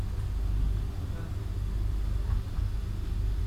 kautenbach, station, train arrival
At the station in the morning time. A deep grounding sound as the regional train arrives. Doors open, people exit, the whistle of the train guard, pneumatic air as the doors close and the train leaves the station.
Kautenbach, Bahnhof, Zugeinfahrt
Morgens am Bahnhof. Ein tiefes Geräusch bei der Ankunft des Regionalzuges. Türe öffnen sich, Menschen steigen aus, die Pfeife des Zugschaffners, ein Luftzug als die Türen schließen und der Zug verlässt die Station.
Kautenbach, gare, train qui entre en gare
Le matin, à la gare. Un bruit sourd lorsque le train régional entre en gare. Les portes s’ouvrent, les passagers descendent, le sifflet du contrôleur, le piston pneumatique de la porte qui se referme et le train qui sort de la gare.
Project - Klangraum Our - topographic field recordings, sound objects and social ambiences